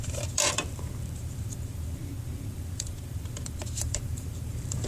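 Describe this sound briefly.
Plastic clicks and light scraping as the back cover of an HTC EVO 3D smartphone is pried off and handled.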